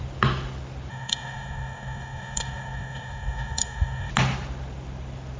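About half a dozen sharp, irregular clicks and ticks, the loudest about four seconds in, over a faint low steady hum.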